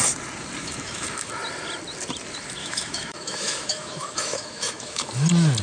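Hands pulling apart charred grilled fish on a bamboo-slatted basket: small crackles and rustles of skin, flesh and slats, with a sharp crack about a third of half a second in. A short low hum rises and falls near the end.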